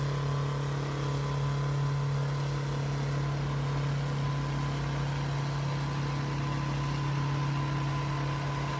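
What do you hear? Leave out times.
Detroit Diesel two-stroke engine of an Oliver pulling tractor running steadily at one engine speed, with a steady high whine over its low note.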